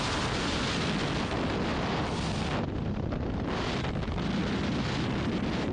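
Loud, steady rush of freefall wind buffeting a skydiver's camera microphone. The hiss thins out about two and a half seconds in, comes back briefly about a second later, and thins again near the end.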